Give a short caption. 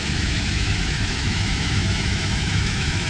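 Steady outdoor background noise with a low rumble underneath.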